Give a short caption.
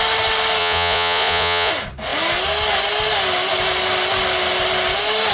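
Black+Decker countertop blender motor running on a load of cooked mung beans, puréeing them, its pitch wavering slightly with the load.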